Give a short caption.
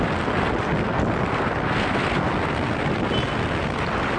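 Wind buffeting the microphone over the steady running noise of a Hong Kong double-decker tram travelling along its rails.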